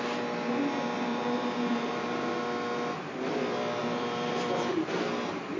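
A steady machine-like hum with several pitched overtones, breaking off for a moment about three seconds in and then resuming.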